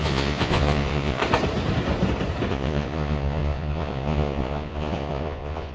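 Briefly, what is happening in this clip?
Rapid Marine Liner electric multiple-unit train passing, its wheels clicking over the rail joints.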